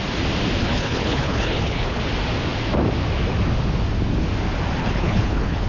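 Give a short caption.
Ocean surf washing and breaking over coastal rocks in a steady rush of white water, with wind buffeting the microphone.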